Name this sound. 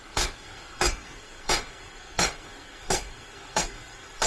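hammer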